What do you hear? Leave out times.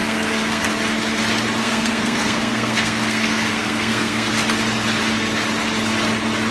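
Automatic horizontal hydraulic baler for waste carton running: a steady mechanical din.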